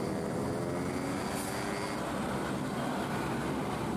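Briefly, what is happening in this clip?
Road traffic passing close by: engine and tyre noise of large vehicles going by, with the pitch sliding as they pass.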